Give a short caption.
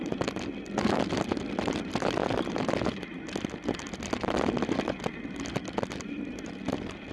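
Mountain bike descending a rough dirt trail at speed: tyres rumbling over dirt and roots, with the frame, chain and parts rattling and knocking in uneven surges.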